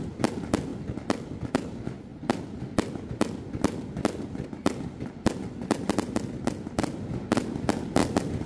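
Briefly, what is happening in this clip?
Fireworks display.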